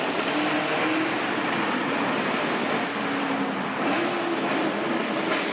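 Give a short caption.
Vauxhall VXR8's V8 through a Wortec cat-back exhaust in its loud setting, in a tunnel.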